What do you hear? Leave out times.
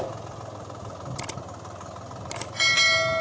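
Engine running steadily at a low idle, like a tractor engine.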